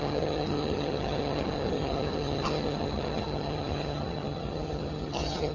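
Athens Metro Line 1 electric train running along the track: a steady rumble with a thin, steady high whine, one faint click about midway and two sharp clicks near the end.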